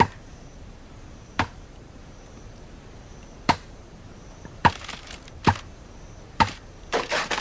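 Giant bamboo stalk being chopped with a blade: six sharp chopping strokes at uneven intervals, then a quick run of lighter knocks near the end.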